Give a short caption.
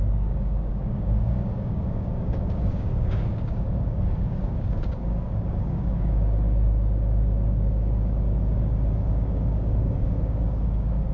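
Scania P410 truck's diesel engine running steadily while driving, with road noise. Its low hum shifts in pitch and strength a few times.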